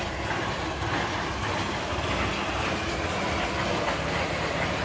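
Steady engine-like rumble with a hiss over it, unchanging.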